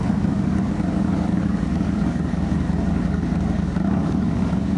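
Harley-Davidson Low Rider ST's Milwaukee-Eight 117 V-twin idling steadily and loud through a freshly installed Bassani Super Bike 2-into-1 exhaust.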